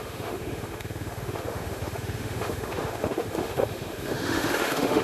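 Motorbike running steadily while riding along a road, heard as a dense low rumble.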